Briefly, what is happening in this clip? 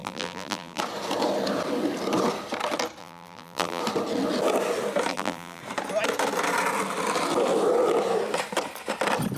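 Skateboard wheels rolling on smooth concrete, with repeated sharp clacks of the board's deck and wheels hitting the ground during flip-trick attempts.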